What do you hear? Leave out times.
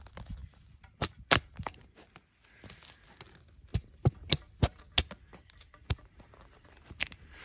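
Paper towels frozen stiff in −27 °C cold, flexed and tapped by hand: a series of sharp clicks and crackles.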